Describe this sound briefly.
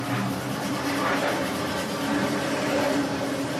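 Soft, scratchy rustle of cotton yarn drawn over a metal crochet hook as half double crochet stitches are worked, swelling now and then, over a steady low hum.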